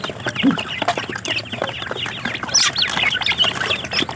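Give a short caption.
A group of young francolins (teetar chicks) chirping and peeping almost without pause, with a few sharp clicks scattered through.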